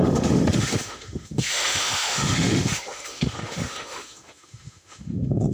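Water pouring and splashing from the rim of a tipped bag into pond water as whiteleg shrimp fry are released after acclimatization. It comes in uneven surges, nearly dies away about four seconds in, then pours again.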